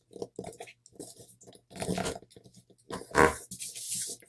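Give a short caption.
Sheet of US Letter paper being flipped, pressed and creased by hand: faint, intermittent rustling and crinkling.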